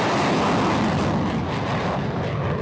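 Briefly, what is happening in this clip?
Loud jet aircraft engine noise, a rushing roar that builds, holds steady.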